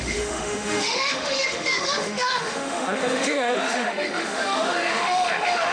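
Several people talking at once: overlapping chatter with no single clear voice.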